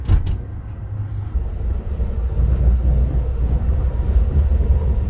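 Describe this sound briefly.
Low, steady rumble of a passenger train car, heard from inside a roomette.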